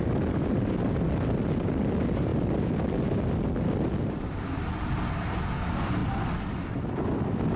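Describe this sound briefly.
Wind rush and road noise of a car driving at speed, with heavy wind buffeting on the microphone.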